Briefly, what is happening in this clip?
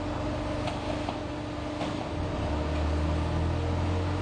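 Concrete pipe making machine running: a constant hum over dense mechanical noise, with a few sharp knocks.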